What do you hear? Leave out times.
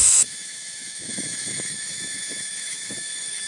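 Cordless drill spinning a wire brush: a loud high whine as it runs free.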